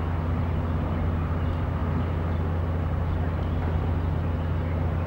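Steady low drone of a distant pontoon boat's outboard motor, even in level throughout.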